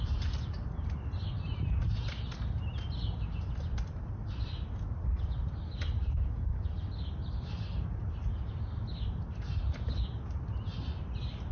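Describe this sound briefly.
Wild birds chirping: many short chirps and calls, overlapping and repeated, over a low rumble.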